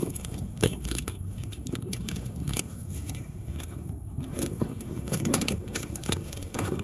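Handling noises while a bass is being weighed: scattered clicks, taps and rustling from hands working a fish scale and the fish, with a cluster of sharper clicks about five seconds in.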